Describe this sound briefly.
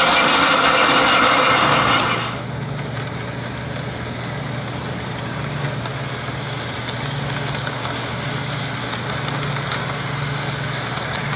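HO-scale model locomotive's sound system playing a steady engine sound.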